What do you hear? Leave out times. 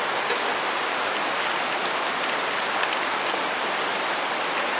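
Steady rushing of a river, with a few brief sharp clicks over it.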